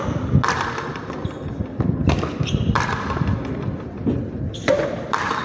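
Frontenis rally: the ball struck by racket strings and smacking against the frontón wall, sharp hits in pairs about half a second apart, three times, each ringing briefly in the court.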